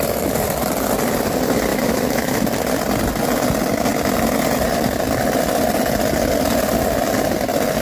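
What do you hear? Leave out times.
Small wheels of a trolley school bag rolling over a wet asphalt path, a steady rumble.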